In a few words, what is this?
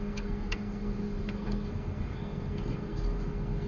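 hex key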